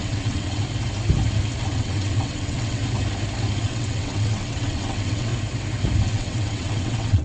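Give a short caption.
Front-loading washing machine filling with water.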